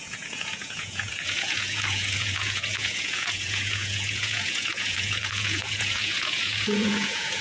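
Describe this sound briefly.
Steady rain falling on a river and its sandy bank.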